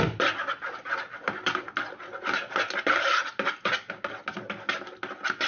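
Metal spoon stirring a thick yogurt and mayonnaise dressing in a plastic mixing bowl: rapid, irregular scraping and clicking strokes against the bowl.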